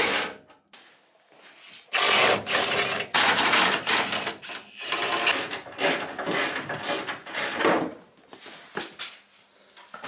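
A power impact wrench rattling in a series of short bursts, undoing the bolts that hold a drift car's bolt-on tubular front frame.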